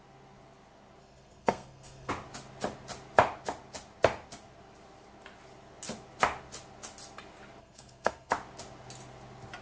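Kitchen knife chopping cabbage on a wooden cutting board: sharp, irregular chops in quick runs, starting about one and a half seconds in, with a short pause midway.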